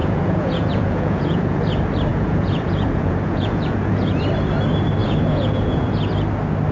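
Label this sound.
diesel locomotive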